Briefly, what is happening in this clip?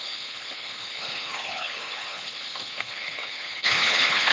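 Cordless drill boring pocket holes through a pocket-hole jig, its motor whining down in pitch each time the trigger is released, several times over.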